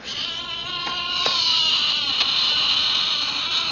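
Tonkinese cat giving one long, drawn-out meow of about three and a half seconds, which stops abruptly near the end.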